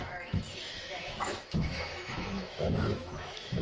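Dogs playing and scuffling on blankets, with brief dog vocalizations and several low bumps at uneven intervals.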